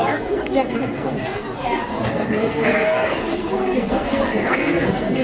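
Sheep bleating over a crowd of people chattering, with one longer bleat about halfway through.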